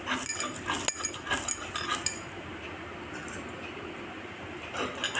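Stone muller working on a stone grinding slab (sil-batta) as cashews are ground to a paste: a quick run of knocks and light clinks for about two seconds, then quieter scraping with a few more clicks near the end.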